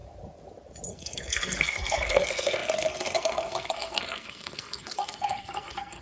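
Eggplant juice poured in a thin stream from a glass measuring cup into a glass mason jar, starting about a second in. The splashing carries a tone that rises steadily as the jar fills.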